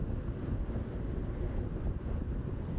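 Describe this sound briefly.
Steady rushing of air from a large drum fan blowing across the microphone, mostly a low rumble.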